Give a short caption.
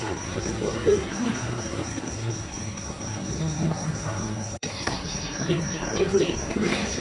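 Toy remote-control car's small electric motor whirring in a few short runs, with a steady, high, pulsing chirp throughout.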